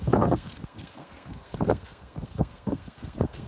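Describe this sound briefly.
Wind buffeting the microphone in irregular gusts.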